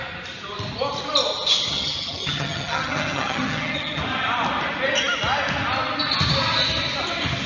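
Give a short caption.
Basketballs bouncing on a hardwood court in a large gym, with the voices and calls of many players around them.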